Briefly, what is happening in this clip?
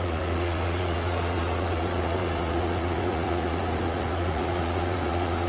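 Remote-control toy excavator working: a steady mechanical drone from its motors and gears, the pitch wavering up and down as the arm and bucket move.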